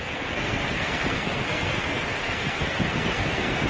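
Shallow stream running over rocks, a steady rushing noise, with wind on the microphone.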